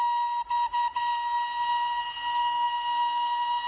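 Darjeeling Himalayan Railway steam locomotive's whistle blowing one long, steady high note, briefly broken a few times about a second in.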